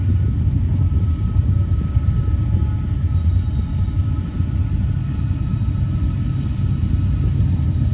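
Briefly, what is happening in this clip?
Diesel-hauled freight train passing close by.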